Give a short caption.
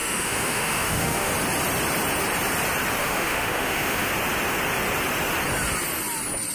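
Turbocharger rotor spinning at high speed on a Schenck high-speed balancing machine during an unbalance measurement.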